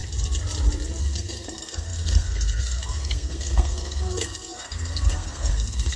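Chicken liver and gizzard frying in a thick gravy in a black kadai, sizzling and bubbling, with a steel spoon scraping and clicking against the pan as it is stirred. A low rumble comes and goes underneath.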